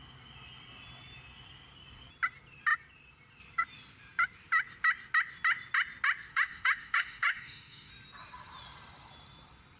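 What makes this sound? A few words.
turkey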